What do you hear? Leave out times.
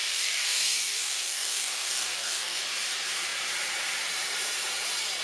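Peppercorn A1 steam locomotive 60163 Tornado letting off steam: a loud, steady hiss.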